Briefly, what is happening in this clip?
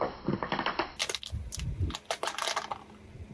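Hard objects cracking and crunching as a car tyre rolls over them, a quick run of sharp snaps and crackles with a low rumble under part of it. The sound cuts off abruptly a few times between short bursts of cracking.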